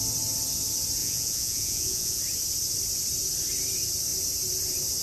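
Steady high-pitched shrilling of an insect chorus, with a few faint short chirps over it.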